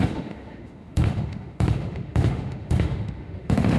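Daytime fireworks: aerial salute shells bursting in a run of loud bangs about every half second, each with a short echoing tail, the last two coming close together near the end.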